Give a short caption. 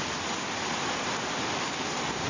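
Heavy downpour: a steady, loud rush of rain, with water pouring off the roof edge like a waterfall.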